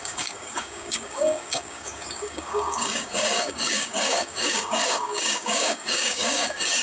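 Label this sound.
hand saw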